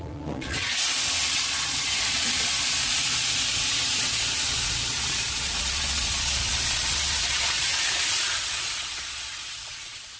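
Whole tilapia going into hot cooking oil in a wok, with a loud burst of sizzling and then steady frying. A second fish goes in about eight seconds in with another burst, and the sizzle then dies down.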